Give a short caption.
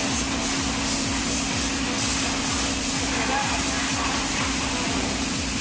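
Air-fed paint spray gun hissing steadily as it sprays paint onto the steel stabiliser leg of a JCB backhoe, over a constant low mechanical hum.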